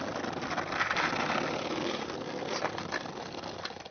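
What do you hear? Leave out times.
Skateboard wheels rolling over brick paving, a continuous gritty rumble, broken now and then by sharp clacks of the board hitting the ground.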